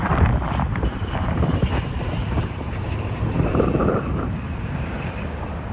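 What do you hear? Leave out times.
ATR 72-600 twin turboprop airliner on final approach, its engines and propellers sounding under heavy wind buffeting on the microphone.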